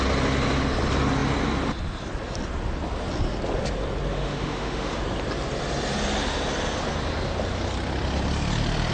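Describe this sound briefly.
Longboard wheels rolling over pavement.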